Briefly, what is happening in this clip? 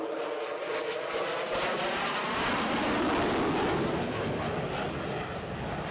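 F-16 fighter's afterburning turbofan (General Electric F110) running at high power through a display pass.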